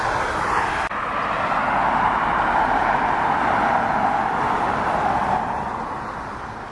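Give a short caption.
Jet airliner engines running at taxi power, a steady rushing roar.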